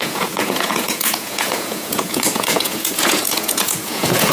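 A sheet of shiny stickers crinkling in the hands, in quick irregular crackles.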